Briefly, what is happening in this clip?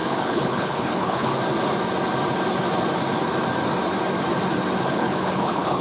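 Cirrus SR20 single-engine piston airplane in flight, heard inside the cabin: the engine, propeller and airflow make a loud, steady drone.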